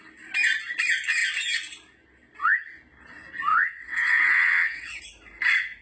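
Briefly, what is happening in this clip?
African grey parrots calling: harsh squawks.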